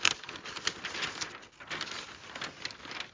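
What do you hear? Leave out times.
Rolled paper being unrolled and handled after coming out of a cardboard mailing tube, crinkling and crackling continuously with many sharp crackles.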